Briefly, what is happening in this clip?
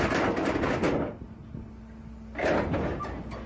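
Scrap metal from a fork truck being crushed and dragged through an industrial scrap-processing machine.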